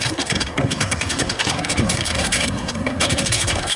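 Ratchet socket wrench clicking in quick bursts with short pauses as lug nuts are run down onto the wheel studs.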